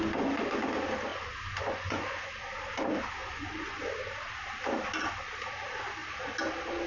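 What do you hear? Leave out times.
Gulab jamun dough balls deep-frying in hot oil with a steady sizzle, and sharp clinks now and then as a wire spider skimmer knocks against the metal kadai, about ten in all.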